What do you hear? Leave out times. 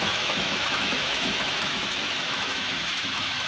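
Model freight wagons rolling along model railway track: a steady rattling hiss of small metal wheels on the rails as a long intermodal train passes.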